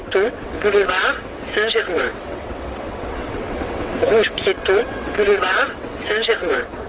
machine bd St-Germain RadioFreeRobots
Paris, France